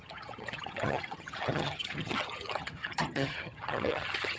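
Water splashing and sloshing with irregular knocks and thumps around a small boat.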